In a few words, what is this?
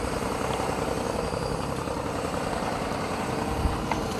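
crane engine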